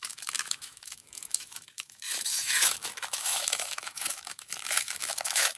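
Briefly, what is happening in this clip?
The wrapper of a 2023 AEW Upper Deck trading card pack being torn open and crinkled by hand.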